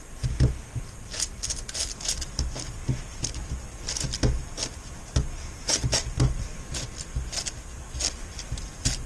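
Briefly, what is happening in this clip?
Plastic pieces of a MoYu Meilong 10x10x10 Rubik's cube clicking and rubbing as its slices are turned one-handed while the centers are built.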